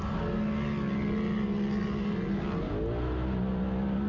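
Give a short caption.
Polaris RZR side-by-side's engine being driven hard, heard from inside the cab.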